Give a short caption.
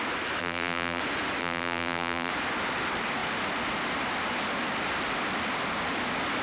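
Loud, steady rushing of an Extra 300 model plane's motor and propeller, together with airflow over the onboard keychain camera's microphone.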